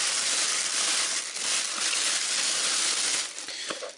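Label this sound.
plastic bag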